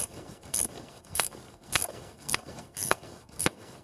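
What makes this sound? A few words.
ratchet wrench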